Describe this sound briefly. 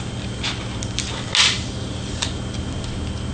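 A few light taps and clicks of cardstock pieces being handled and set down on a work table.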